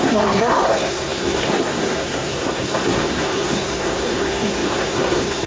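Bath tap running steadily into a filled bathtub, with one short rising vocal sound about half a second in. The water sound cuts off suddenly just before the end.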